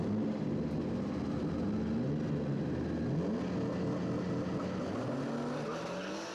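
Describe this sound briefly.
Street-race cars, among them a twin-turbo Cadillac CTS-V, revving at a stop light.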